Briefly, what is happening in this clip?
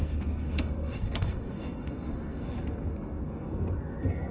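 Low, steady rumble of an idling boat motor, with scattered sharp clicks and knocks while a heavy sturgeon rod is reeled in.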